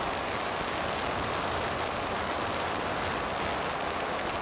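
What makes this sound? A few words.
car driving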